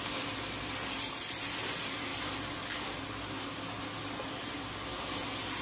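Chopped onions, mushrooms, carrots and celery sizzling in oil in a hot enamelled cast-iron Dutch oven as they are stirred, a steady hiss that swells briefly about a second in.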